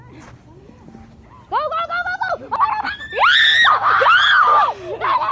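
Excited shouting and screaming from people urging a runner on, starting about one and a half seconds in and loudest in the middle.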